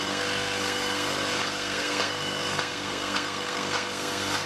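Air-conditioner compressor of a homemade ice machine running steadily under refrigerant charge, with a regular tick a little under twice a second.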